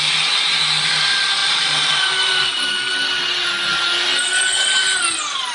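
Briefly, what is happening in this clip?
Electric drill boring a hole in the wall.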